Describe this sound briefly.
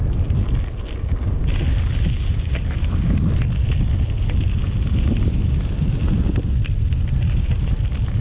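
Strong headwind buffeting the microphone of a camera on a moving mountain bike: a loud, steady low rumble.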